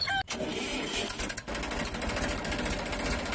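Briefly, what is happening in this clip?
A tractor engine runs steadily through most of the stretch.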